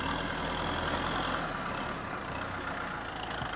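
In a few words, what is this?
tractor engine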